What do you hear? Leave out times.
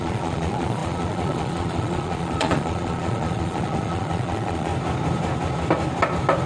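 Band sawmill machinery running steadily.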